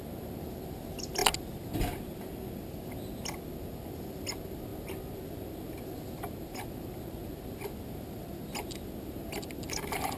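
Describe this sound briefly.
Scattered small clicks and taps from a squirrel moving over a wooden bird feeder.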